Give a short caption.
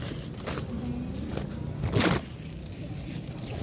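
Leafy plants rustling and crackling as they are pushed aside by hand, in several short bursts.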